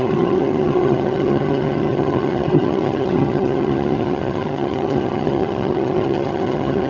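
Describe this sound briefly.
Erkunt Nimet 70e tractor engine running steadily under way, heard from inside the cab, a steady drone with a few knocks and rattles.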